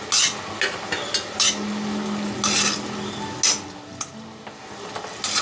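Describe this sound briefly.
Metal ladle stirring cabbage manchurian balls through thick boiling gravy in a kadai, knocking against the pan in irregular sharp clinks, over a steady bubbling hiss from the gravy.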